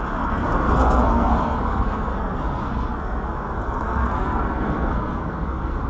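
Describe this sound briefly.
City street traffic: cars passing, the road noise swelling and fading several times over a steady low rumble. Keys jangle and small clicks of handling come and go.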